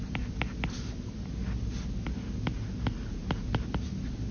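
Pen stylus tapping and scratching on a tablet screen while handwriting: a dozen or so short, light ticks at irregular spacing, with a few faint scratchy strokes, over a steady low hum.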